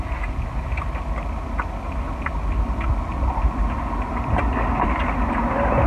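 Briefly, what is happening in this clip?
A drink sucked through a plastic straw from a paper cup.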